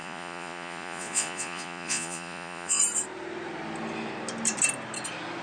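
Light metallic clinks and scrapes as an old front brake pad is worked out of a 2010 Honda Civic's caliper bracket: a handful of short clinks, the sharpest cluster about halfway through, over a low steady hum.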